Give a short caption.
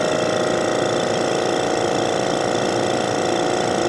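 Vacuum pump running steadily with an even mechanical hum, pulling suction through a Büchner funnel and filter flask during vacuum filtration.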